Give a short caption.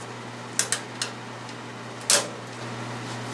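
Steady low hum with a few sharp clicks of small screws and nuts being fitted by hand into an aluminium wing rib bulkhead.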